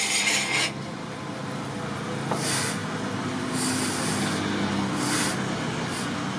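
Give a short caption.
Hot forged steel, a tool made from an old file, hissing and sizzling as it is quenched in a water trough.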